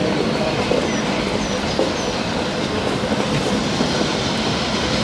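Steam locomotive hauling coaches on its approach into the station, heard as a steady low rumble.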